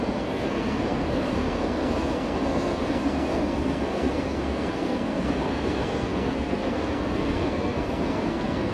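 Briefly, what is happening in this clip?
Union Pacific freight train passing: freight cars rumbling and clattering over the rails.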